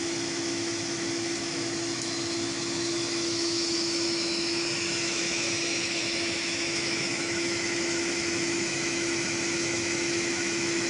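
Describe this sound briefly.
Home-made coffee roaster running: a Skil 2000 W heat gun blowing hot air into an insulated stainless steel pot while an egg-beater motor stirs the beans. A steady rushing air noise with a constant motor hum.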